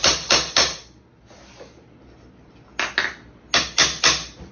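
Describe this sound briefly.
Hammer tapping on a flooring installation tool to knock SPC vinyl click-lock planks together so the joint locks.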